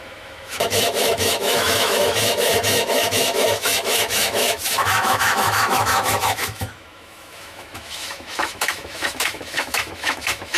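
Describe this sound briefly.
A backsaw cutting cherry wood by hand.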